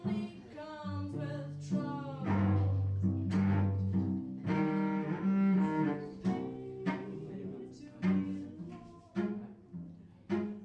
ashia grzesik - pay to be loved, live at mama
the city, the country & me: may 8, 2008
Berlin, Germany, 8 May, 22:37